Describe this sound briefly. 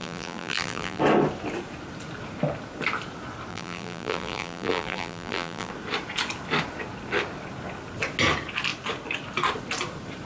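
Close-up sounds of biting and chewing sweet-and-sour fried pork (tangsuyuk), with many short wet clicks and crackles and occasional sharper clicks.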